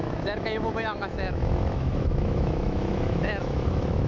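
Loud, steady street traffic noise of running vehicle engines, with a steady engine hum setting in about two seconds in, under a few spoken words.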